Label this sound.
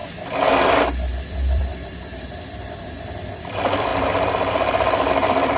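steam engine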